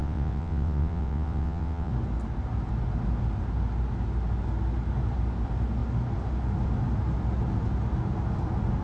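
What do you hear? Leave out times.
Steady low rumble of a van's engine and road noise, heard from inside the cabin.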